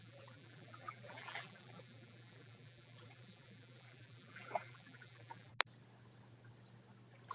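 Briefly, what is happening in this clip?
Small waves lapping softly on a calm sand and pebble shore, a few faint washes over a steady low hum.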